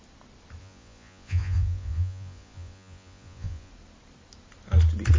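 Computer keyboard typing: a short run of key taps about a second in, then two heavier knocks about four and a half seconds in, with a dull thud through the desk.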